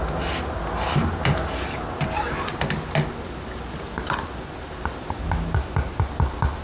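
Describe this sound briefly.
Kitchen utensils and dishes clicking and tapping: scattered sharp taps.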